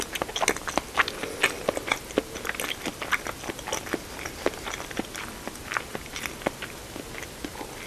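Close-miked mouth chewing a mouthful of soft-boiled egg: a quick run of wet clicks and smacks, busiest in the first few seconds and thinning out towards the end.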